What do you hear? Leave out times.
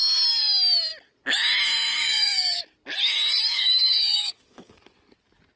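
Wild boar piglet squealing in distress while held up by hand.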